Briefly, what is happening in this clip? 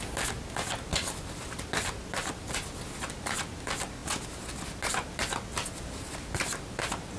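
A deck of oracle cards being shuffled by hand.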